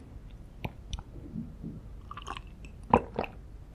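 Close-miked mouth sounds of a person chewing and swallowing: scattered soft wet smacks and clicks, with two sharper clicks a little after three seconds in.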